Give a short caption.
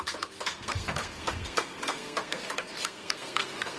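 Woodcarving chisels being struck with mallets as they cut into a carved wooden panel.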